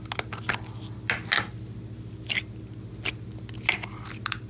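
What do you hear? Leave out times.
Glossy slime mixed with clay being squeezed, stretched and folded by hand, making irregular sticky clicks and small pops.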